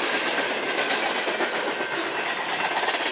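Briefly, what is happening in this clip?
Freight cars of a long mixed train (tank cars and covered hoppers) rolling past at speed: a steady, loud rumble and clatter of steel wheels on the rail, with a thin high whine running through it.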